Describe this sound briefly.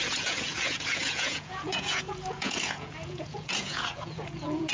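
An egg is cracked into a hot steel wok of mushroom and gourd stir-fry: a few light taps.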